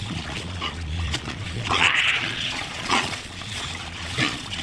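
Large dog snarling and growling while thrashing in a swimming pool, with water splashing as a man wrestles it. The mastiff, pit bull and Doberman mix is agitated, and its snarl is at its loudest about two seconds in.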